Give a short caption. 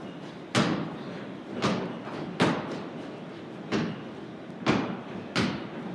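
Basketball bouncing on a wooden plank floor, a run of sharp thuds at an uneven dribbling pace, each with a ringing echo from the large wooden loft.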